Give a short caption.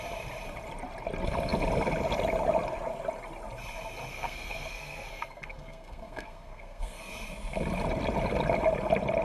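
Scuba diver breathing through a regulator underwater: hissing inhalations alternate with rushes of exhaled bubbles. The bubble rushes.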